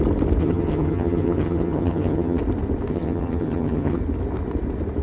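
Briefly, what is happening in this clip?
Electric kettle at the boil: a steady low rushing noise with faint scattered crackles that slowly fades.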